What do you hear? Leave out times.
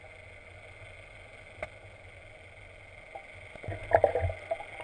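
Underwater sound picked up through a camera's waterproof housing.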